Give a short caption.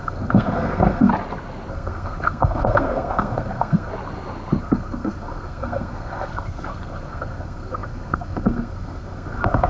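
Irregular knocks and clatter in a wooden dugout canoe as a fisherman hauls in a set line by hand.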